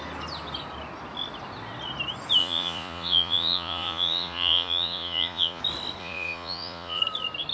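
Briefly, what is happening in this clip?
A steady background hiss.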